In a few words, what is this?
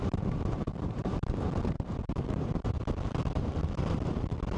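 motorcycle engine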